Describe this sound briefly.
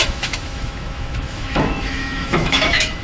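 Sheet-metal parts clinking and scraping against a CNC press brake's tooling as they are handled and bent, over a steady machine hum. A few sharp clicks.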